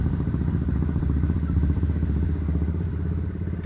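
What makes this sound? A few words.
engine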